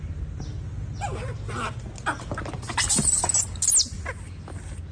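Animal cries: several short calls falling in pitch, then a loud shrill squeal about three seconds in and a second short one just before four seconds.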